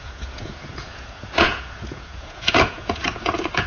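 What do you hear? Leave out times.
AA batteries being pressed into the plastic battery compartment of a toy Dyson vacuum: scattered light clicks and taps.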